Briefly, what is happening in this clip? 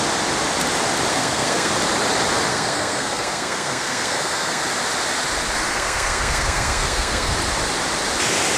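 Steady rushing noise of surf washing over a sandy beach.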